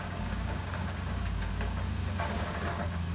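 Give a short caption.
Heavy diesel earthmoving machinery running steadily.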